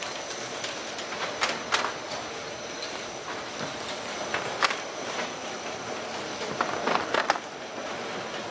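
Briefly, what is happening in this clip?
Mateer Burt AU404 roll-through glue wrap labeler running: a steady mechanical running noise from its belts and rollers, dotted with irregular clicks and clatters.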